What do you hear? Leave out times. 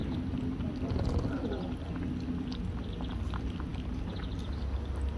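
Kittens lapping milk from a plate: many faint, rapid wet ticks of small tongues, over a steady low rumble.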